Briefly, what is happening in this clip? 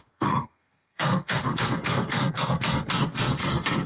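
1960s Smith Corona Skyriter manual portable typewriter being typed on.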